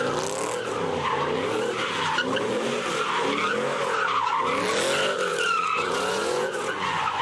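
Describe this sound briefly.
Chevrolet Camaro doing donuts: the engine revs up and down hard and without a break while the rear tyres squeal and skid on the pavement.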